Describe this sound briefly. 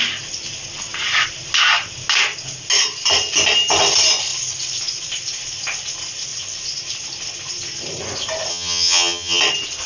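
Knife chopping vegetables on a wooden cutting board.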